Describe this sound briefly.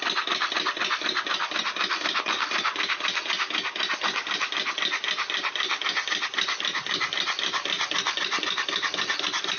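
Miniature alcohol-fired live-steam beam engine model running, with a fast, even rhythmic beat.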